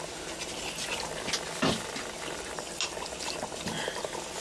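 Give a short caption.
Raw chicken pieces dropped by hand into a clay handi of wet marinade: faint wet squelches.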